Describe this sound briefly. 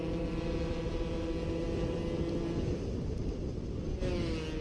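Engine of a 50cc racing motorcycle heard onboard at high revs, its pitch falling sharply and climbing again several times.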